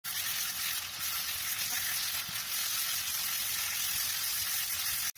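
Chopped patty pan squash curry sizzling in a non-stick frying pan over high heat while it is stirred with a silicone spatula, the released water frying off. A loud, even hiss that starts abruptly about a third of half a second in and cuts off abruptly just before the end.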